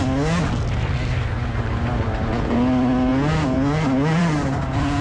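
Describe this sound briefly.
Yamaha YZ125 two-stroke single-cylinder dirt bike engine being ridden hard, its pitch rising and falling continually as the throttle opens and closes.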